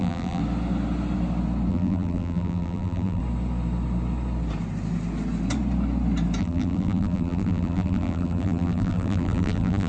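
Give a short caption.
Doosan DX10Z micro excavator's diesel engine running steadily while the machine is worked.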